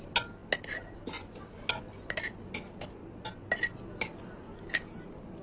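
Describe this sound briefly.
A metal ladle clinking and scraping against a stainless steel pot and the rims of glass jars in many light, irregular taps as whole figs in syrup are spooned into the jars.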